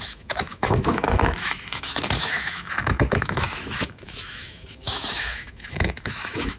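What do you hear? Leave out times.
Glossy photobook pages turned and smoothed flat by hand: soft paper rustles and swishes.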